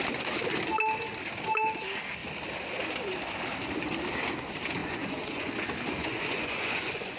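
A large flock of domestic fancy pigeons cooing together in a loft, with wings fluttering. About one and one and a half seconds in, two short, sharp high-pitched tones cut through, louder than the flock.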